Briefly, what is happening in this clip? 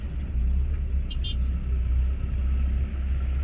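Diesel engine of heavy construction machinery running steadily.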